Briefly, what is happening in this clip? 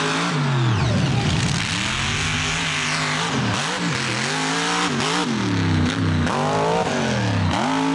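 Mega mud truck engines revving hard, the revs climbing and dropping over and over as the throttle is worked.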